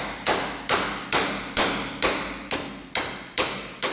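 Hammer striking a 1 1/8 inch socket used as a seal driver, tapping an old, worn oil seal out of a snowmobile engine's backing plate: a steady run of about ten sharp knocks, roughly two a second, each with a short ring.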